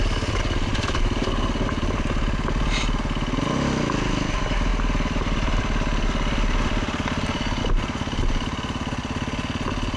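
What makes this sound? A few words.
motorcycle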